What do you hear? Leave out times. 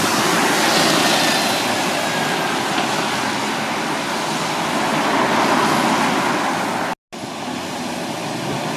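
Busy road traffic: cars, vans, a lorry and double-decker buses going past, the noise swelling and easing as each vehicle passes.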